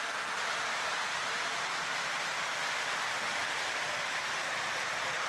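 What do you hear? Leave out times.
Model train running on its track loop.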